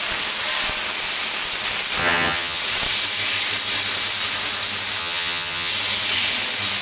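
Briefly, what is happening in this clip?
CNC lathe running with its chuck spinning: a steady hiss.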